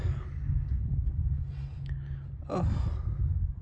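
A man lets out a tired, drawn-out sigh ('oh') about three seconds in, over a steady low background hum.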